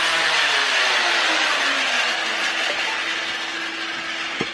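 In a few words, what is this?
angle grinder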